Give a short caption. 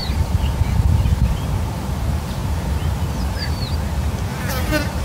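Grassland ambience: a steady low rumble under scattered short bird chirps.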